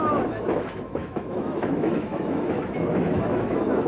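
Railway carriage wheels clattering over rail joints and points as a steam-hauled passenger train runs through station trackwork, heard from an open carriage window, with scattered sharp clicks over a steady rumble.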